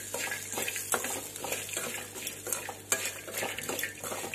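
A metal spoon stirring fried peanuts and spices in a stainless steel kadai, scraping and clinking irregularly against the pan. A light sizzle comes from the hot oil, with the gas just turned off.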